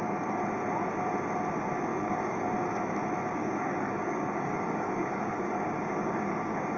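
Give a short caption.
Cabin noise inside a Boeing 777-200 taxiing.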